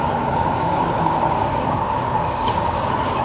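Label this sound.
model locomotive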